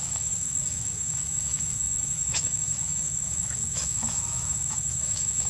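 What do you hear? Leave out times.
Steady outdoor background noise: a low rumble under a thin, steady high-pitched whine, with a few faint ticks.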